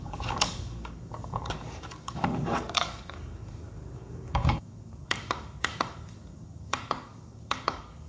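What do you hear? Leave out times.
Hands handling the hard plastic parts of the mini spray fan and its packaging.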